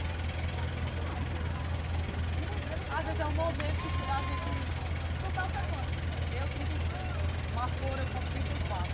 Pernambuco, República Federativa do Brasil - Feira de Exu
H4n 120/120